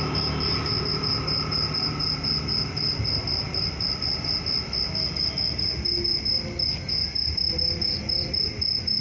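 A cricket chirping steadily, a high-pitched chirp repeating evenly about four times a second.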